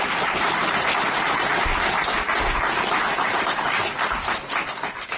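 Audience applauding at the end of a talk: a dense run of many people's handclaps that thins out and fades near the end.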